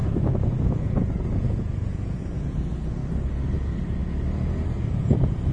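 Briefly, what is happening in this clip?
Wind rushing over the microphone of a moving motorcycle, with the engine running steadily underneath along with road noise.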